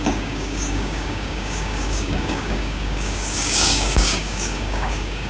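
Graphite pencil shading on sketchpad paper: faint, repeated scratchy strokes, with a slightly longer stroke and a single sharp click about four seconds in.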